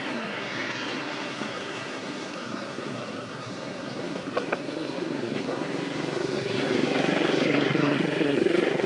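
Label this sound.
engine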